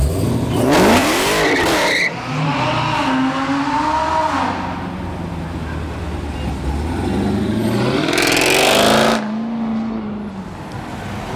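V8 muscle cars (Dodge Challengers and a Jeep Grand Cherokee Trackhawk) pulling away one after another, each given a short hard burst of throttle. There are two loud runs of about a second and a half each, one soon after the start and one about two-thirds through, the engine note climbing and then cutting off sharply. Lower engine sound carries on between them.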